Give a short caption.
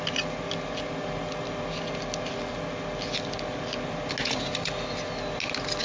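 Scattered sharp clicks and taps of an iPhone LCD panel and a plastic razor-blade holder being handled and set down on a steel bench and aluminium jig, over a faint steady hum.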